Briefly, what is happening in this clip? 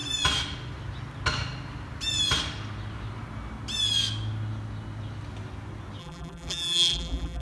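A hawk calling over and over.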